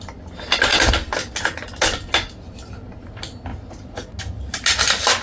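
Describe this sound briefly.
AR-15-style rifle being handled and put back together: scattered clicks and clacks of its receiver parts, in small groups.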